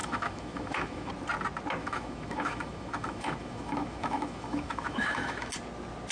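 Scattered light clicks and taps of a hand screwdriver and small screws against the plastic and metal housing of a cordless circular saw during disassembly. The clicks come at irregular spacing, with a louder cluster near the end.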